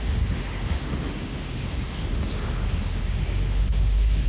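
Outdoor riverside ambience: wind buffeting the microphone with a steady low rumble, and small birds chirping faintly now and then.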